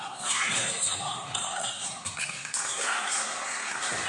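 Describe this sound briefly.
Basketball bouncing on a hardwood gym floor during play, with many voices of players and spectators talking and calling out, echoing in a large gym.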